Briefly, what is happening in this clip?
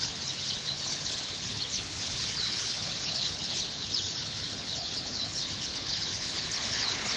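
A chorus of many small birds chirping continuously in the trees.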